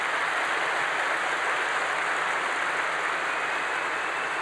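Large audience applauding steadily: a dense, even wash of many hands clapping.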